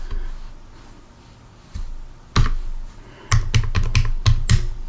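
Computer keyboard being typed on: a single keystroke, then a quick run of about five keystrokes about a second later.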